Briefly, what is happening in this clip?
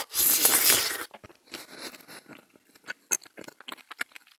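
Close-up chewing of a bite of grain sausage with mustard.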